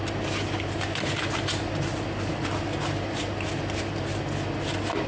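A deck of oracle cards shuffled by hand, quietly, with soft slipping of card on card and a few light clicks, about a second in and again near the end.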